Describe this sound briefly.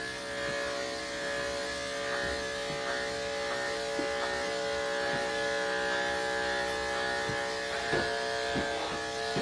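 Electric dog-grooming clippers running with a steady buzz as they cut the dog's fur.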